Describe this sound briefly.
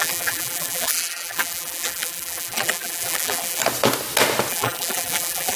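Irregular clicks, taps and knocks with bits of rubbing as hands handle a Polaroid Automatic 250 Land Camera's body and front cover.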